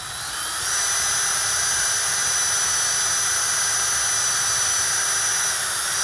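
Cordless battery drill running with a cardboard toilet-roll tube on its chuck, winding old fishing line off a reel spool. Its motor whine rises in pitch about half a second in, holds steady at full speed, then winds down near the end.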